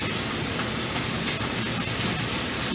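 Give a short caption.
Beef rump roast searing in a hot skillet: a steady sizzle as the outside of the meat browns.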